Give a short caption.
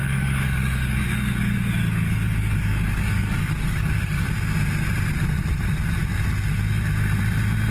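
Motorcycle engine heard from the bike itself at track speed, with wind rush over the microphone.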